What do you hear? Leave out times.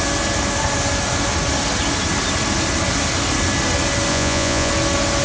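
Truck-mounted road sweeper running with its brushes down: a loud, steady rushing hiss with faint hum tones.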